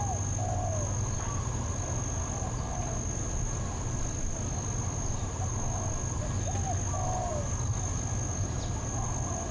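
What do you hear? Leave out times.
Steady high-pitched chorus of night insects such as crickets over a low hum.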